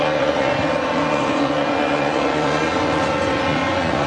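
Several ships' horns sounding together in a long, steady blast, with different pitches overlapping into a chord.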